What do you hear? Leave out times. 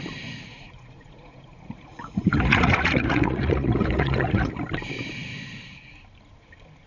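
Scuba regulator breathing underwater.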